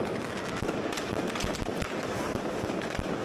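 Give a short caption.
Correfoc fireworks: spark fountains going off together in a steady, dense rush of noise, punctuated all through by many sharp firecracker bangs.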